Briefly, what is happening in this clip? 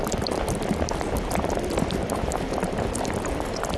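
Slime being squeezed and kneaded by hand: a continuous stream of small wet crackles and pops.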